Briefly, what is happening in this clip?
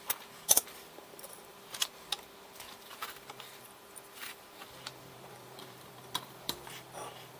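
Steel jig parts being handled and fitted together: scattered light metallic clicks and knocks.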